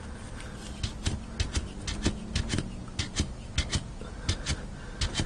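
Hands handling a 1966 Dodge A100's single-pot brake master cylinder, the piston pressed in its bore: irregular small clicks and scrapes of metal parts, over a faint steady hum.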